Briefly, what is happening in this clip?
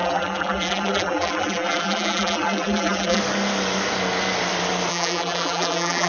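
Turbocharged diesel pulling-tractor engine run flat out at steady high revs under full load as it drags a sled, with a thin steady high whine above the engine note.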